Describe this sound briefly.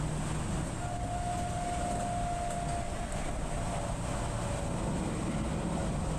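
Enshu Railway four-car electric train (a 2000-series set coupled to a 1000-series set) running along the line, heard from inside the front car behind the cab: a steady low rumble of motors and wheels on the rails.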